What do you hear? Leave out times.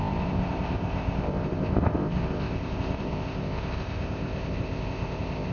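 125cc motorcycle engine running under way, over a steady rush of wind across the camera microphone and road noise.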